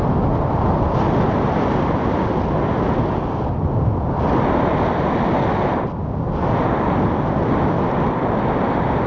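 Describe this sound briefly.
Wind rushing over the camera microphone from the airflow of a paraglider in flight: a loud, steady rush that eases briefly a few times.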